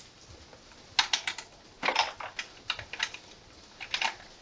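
Socket ratchet clicking in several short bursts as it is worked back and forth, undoing the exhaust silencer's mounting bolt.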